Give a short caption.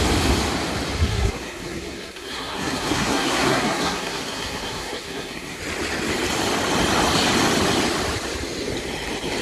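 Small sea waves breaking and washing up a sandy beach.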